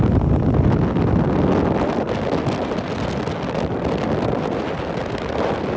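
Wind buffeting the microphone of a bike in motion, a steady heavy rumble with vehicle and road noise beneath it.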